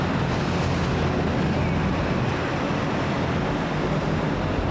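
Steady city background noise: a continuous, even roar with a low hum underneath, unbroken throughout.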